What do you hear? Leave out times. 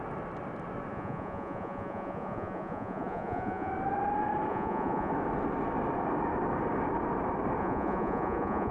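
Boeing 777-281(ER) airliner's jet engines spooling up to takeoff thrust.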